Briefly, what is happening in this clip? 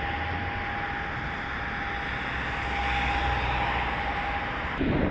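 Twin-engine turboprop airliner droning on approach as it moves away after passing low overhead, a steady noisy rush with one held tone.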